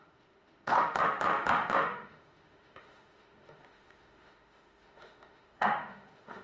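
Wire whisk beating thick cake batter in a glass bowl, its wires ticking against the glass. About half a second in come five sharp knocks at about four a second, and another single loud knock near the end.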